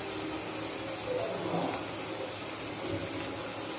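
Cricket trilling, a steady high-pitched pulsing chirp.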